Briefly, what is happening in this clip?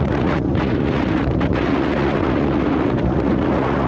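Loud wind buffeting the microphone of a camera held out of a moving car's window, mixed with the rush of road noise.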